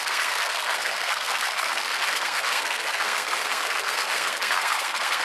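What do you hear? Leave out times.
Steady rush of wind and engine noise aboard an open-cockpit twin-propeller light aircraft in flight, an even hiss with no clear pitched note.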